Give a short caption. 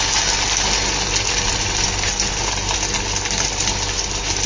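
Oats-and-potato tikki patties shallow-frying in a little oil on a flat iron tawa, sizzling with a steady hiss and fine crackles.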